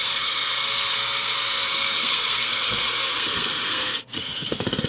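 Cordless drill driving a pan head screw through a sheet-metal patch into a metal roof, its motor running steadily for about four seconds. After a brief stop it runs again briefly, with rapid clicking near the end.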